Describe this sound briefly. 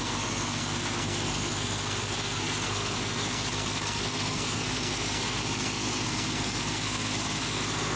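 Fiat 480 tractor's diesel engine running steadily.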